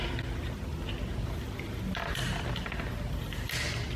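Clear sticky tape pulled off the roll and torn while a gift box is wrapped in paper: short scratchy rips, a couple about halfway through and a sharper one near the end.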